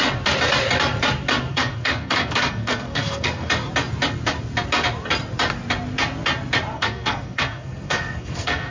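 Metal spatulas striking a large iron tawa griddle again and again while chopping fried fish: the rapid, uneven clatter of katakat, about three to four ringing clangs a second.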